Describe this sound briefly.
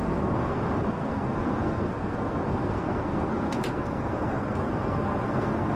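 Steady cabin noise of an Airbus A340-300 airliner in flight.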